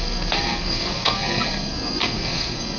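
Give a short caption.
Baby nursing at the breast.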